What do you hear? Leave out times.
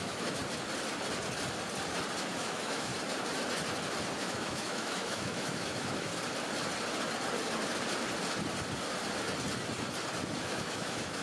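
Heavy rain falling steadily on a lake and the leaves of the trees around it, an even, unbroken hiss.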